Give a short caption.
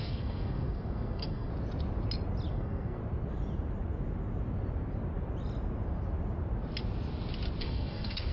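Battery-powered press tool crimping copper press-fit fittings.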